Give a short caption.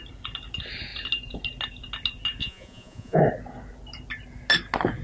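Glasses and dishes clinking in a string of short, sharp clinks.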